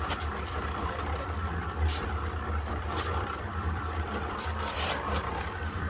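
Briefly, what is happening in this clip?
A small drum concrete mixer running with a steady drone, while shovels scrape into sand and gravel with short, scattered strokes.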